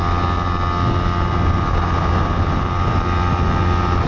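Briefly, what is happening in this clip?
A 300-class sport motorcycle's engine running at steady cruising revs while riding, with low wind rumble on the microphone.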